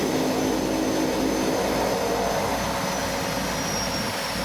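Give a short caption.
Seaplane engine and propeller heard from inside the cabin as the aircraft runs on the water: a steady drone with a high whine that drifts up and down in pitch.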